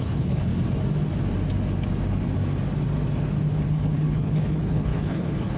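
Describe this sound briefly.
Car driving along a road, heard from inside the cabin: a steady low drone of engine and road noise.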